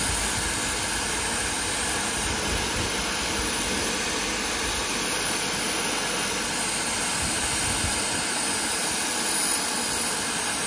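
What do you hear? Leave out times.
Bosch electric paint sprayer running steadily: the motor's drone under a hiss of air and paint from the spray gun.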